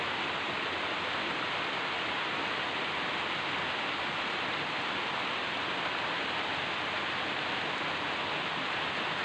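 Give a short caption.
Heavy rain pouring steadily onto potted plants and wet ground.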